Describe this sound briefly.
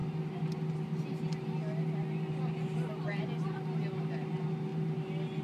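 Steady drone inside an Airbus A320 cabin as it taxis after landing with the engines at idle: an even hum carrying a constant low tone. Faint passenger voices come and go.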